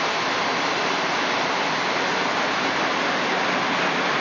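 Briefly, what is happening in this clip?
Locomotive-hauled passenger train (EP09 electric locomotive with passenger coaches) rolling into a station past the platform.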